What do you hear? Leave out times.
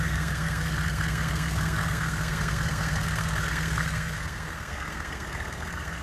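2000 Chevrolet 3500HD's 6.5-litre V8 diesel idling steadily.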